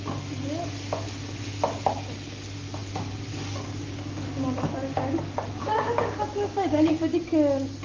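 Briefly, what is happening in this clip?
Plastic spatula stirring and scraping pieces of meat frying in a non-stick pan, with a steady sizzle.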